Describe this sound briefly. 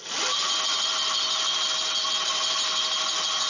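Motor-driven chain-and-sprocket drivetrain of a homemade space-elevator wheelchair prototype, running.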